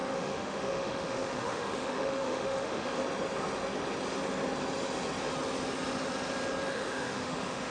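Steady drone of a large container ship's machinery as it passes close by: an even mechanical rumble with a faint constant hum over it.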